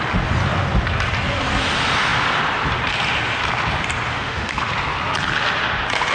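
Hockey skate blades scraping and carving the ice in strides, with several sharp clacks of sticks and puck in the second half.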